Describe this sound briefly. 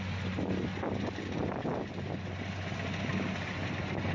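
Kubota DC-70 combine harvester at work harvesting rice: its diesel engine runs with a steady drone under the dense mechanical noise of the cutting and threshing gear.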